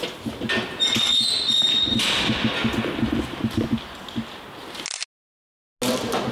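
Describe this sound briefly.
Footsteps crunching and scuffing over a floor strewn with debris.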